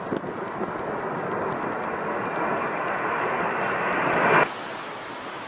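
Twin-engine jet airliner on landing approach, its engine noise growing steadily louder as it comes overhead, then cut off abruptly about four seconds in, leaving a quieter wind noise.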